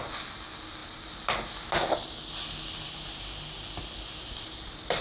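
Ground spice masala frying in oil in a nonstick kadai, a steady faint sizzle, with a metal spoon clacking and scraping against the pan a few times as it is stirred.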